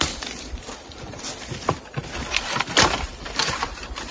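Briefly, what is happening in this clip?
Branches and leafy brush rustling and crinkling as they are handled.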